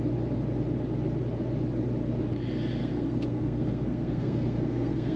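Steady low mechanical hum, with a faint click about three seconds in.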